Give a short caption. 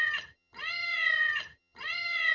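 A series of animal calls in three runs.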